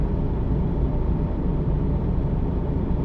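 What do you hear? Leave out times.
Diesel engine of a MAN NG 323 articulated city bus running steadily at an even engine speed, heard from inside the bus.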